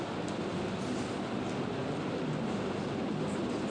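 Steady rushing background noise of the hall with no speech, broken only by a few faint light ticks.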